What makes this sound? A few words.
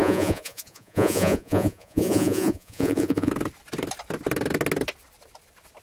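tile vibrator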